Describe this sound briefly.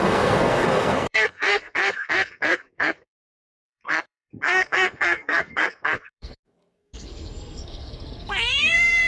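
A run of separate animal-call clips cut together.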